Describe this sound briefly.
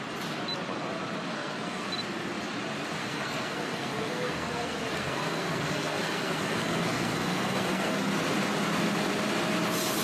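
Kanto Railway KiHa 0 series diesel railcars, a four-car train, pulling away from a station.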